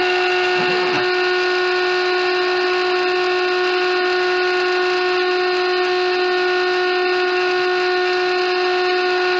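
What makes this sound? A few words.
CNC router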